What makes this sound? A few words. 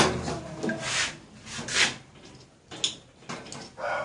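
rooster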